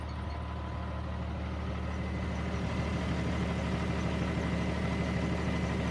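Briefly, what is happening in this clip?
Diesel engine of a Peterbilt semi-truck tractor idling steadily.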